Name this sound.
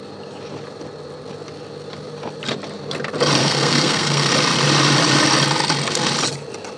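sewing machine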